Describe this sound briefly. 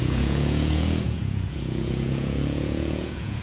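Street traffic.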